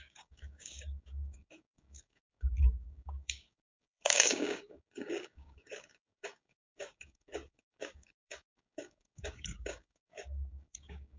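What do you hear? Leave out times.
Close-up chewing of pani puri: crisp puri shells crunching, with many small wet mouth clicks throughout.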